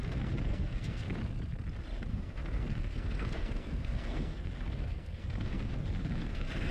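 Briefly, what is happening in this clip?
Wind buffeting the microphone on a moving vehicle, a loud rough rushing that surges and eases, with vehicle and road noise beneath.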